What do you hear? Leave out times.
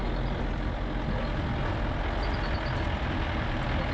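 Safari jeep driving along a dirt forest track: its engine runs steadily under a constant rumble of road noise.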